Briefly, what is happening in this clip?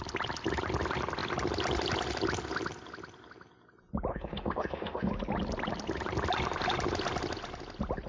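Sound-design soundtrack of dense crackling, liquid-like textures, like water pouring and bubbling.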